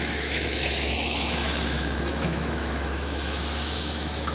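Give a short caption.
Mini excavator's diesel engine running steadily, with a few sharp knocks standing out above it.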